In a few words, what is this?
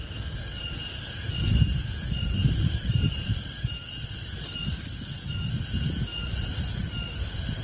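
cicada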